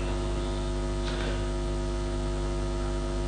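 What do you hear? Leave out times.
Steady electrical mains hum with a buzz of many overtones from the microphone and sound system.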